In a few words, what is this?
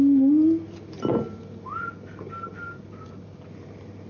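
humming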